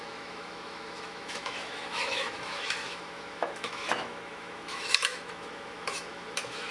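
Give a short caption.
Metal ladle stirring a watery rice mixture in a pressure cooker.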